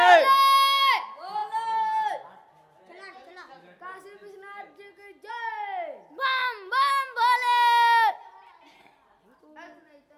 Ghats of Varanasi, Ghasi Tola, Varanasi, Uttar Pradesh, Inde - Benares - Varanasi
Benares
Prière du soir.